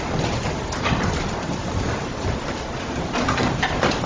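Footsteps and shuffling of several people moving about on a wooden floor. Scattered soft knocks and rustles come in a pair about a second in and a cluster near the end.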